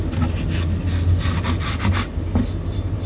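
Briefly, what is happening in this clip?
Light rubbing and scraping on wood: a run of short scratches, a few more scattered ones.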